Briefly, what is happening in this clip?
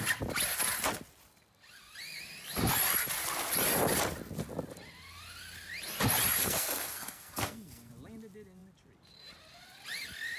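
Team Redcat TR-MT8E BE6S 1/8-scale brushless electric RC monster truck making run after run, its motor whine rising in pitch as it speeds up, in about six separate bursts.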